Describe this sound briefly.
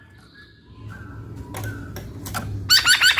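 Caged black-throated laughingthrush singing loud whistled phrases in bursts with short pauses: sweeping rising and falling whistles and fast runs of repeated notes. Between the phrases there are quieter low rustling patches.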